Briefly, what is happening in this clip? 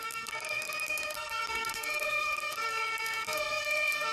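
A burning garden shed crackles with many sharp pops and cracks.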